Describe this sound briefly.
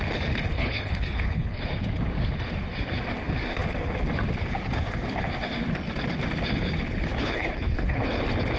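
Mountain bike riding fast down a dirt forest trail, heard from a camera on the bike or rider: steady wind buffeting the microphone over tyre noise and knocks from the bike over roots and stones.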